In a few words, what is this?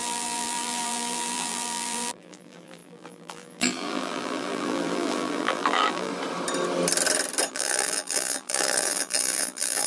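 wood lathe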